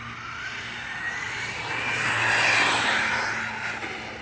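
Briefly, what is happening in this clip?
Brushless electric motor of a Traxxas Summit RC monster truck on a 4S battery at full speed.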